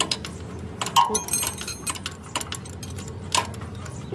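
Metal tools and parts clinking and knocking against each other in a series of sharp taps, with one louder ringing metallic clank about one and a half seconds in.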